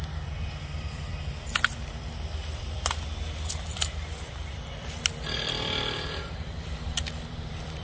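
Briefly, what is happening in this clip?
Steady low background rumble.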